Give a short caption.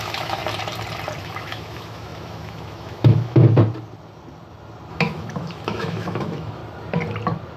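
Water poured into a hot pan of fried pork belly and onions, hissing and splashing.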